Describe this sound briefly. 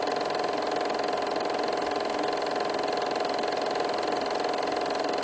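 8mm film projector running: an even mechanical whir with a constant hum that does not change.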